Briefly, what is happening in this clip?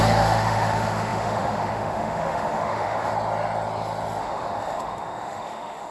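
A motor vehicle passes close by on the road.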